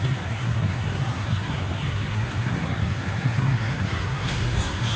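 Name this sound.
outdoor ambience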